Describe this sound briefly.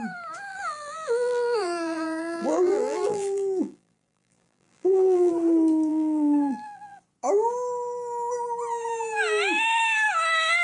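A small spaniel howling in long, wavering yowls, about four in a row separated by short pauses.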